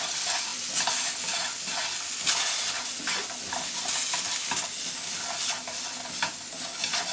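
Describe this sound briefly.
Potato slices and shrimp sizzling in oil in a non-stick frying pan, with chopsticks clicking and scraping against the pan as they are stirred.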